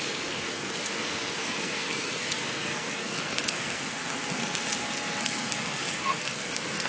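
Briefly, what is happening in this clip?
Heavy rain pouring onto a wet street and pavement: a steady, loud hiss dotted with splashes.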